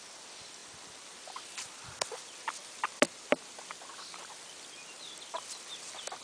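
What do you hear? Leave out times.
Guinea pigs nibbling grass close to the microphone.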